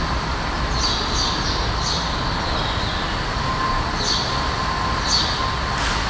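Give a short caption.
Washington Metro train running on the rails, a steady rumble with a steady high whine. Short, high wheel squeals come again and again throughout.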